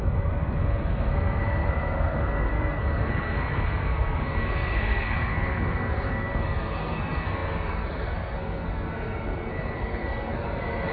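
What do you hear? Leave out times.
Starlux Airbus A330neo's Rolls-Royce Trent 7000 jet engines running.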